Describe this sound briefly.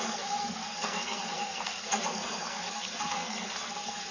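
Water running steadily from a thin plastic tube and splashing onto a sand-caked toy tractor and trailer, with a few short rising and falling whistles.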